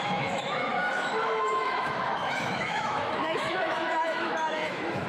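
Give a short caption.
Basketball game sound in a gym: a ball bouncing on the hardwood floor, sneakers squeaking, and indistinct voices of players and spectators echoing in the large hall.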